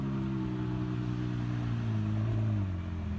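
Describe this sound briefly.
Twin-turbocharged V12 of a GAD Motors-tuned Lamborghini Aventador running at idle, its revs rising and falling a couple of times with light throttle.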